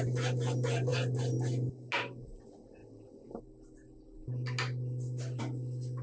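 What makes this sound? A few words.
wire brush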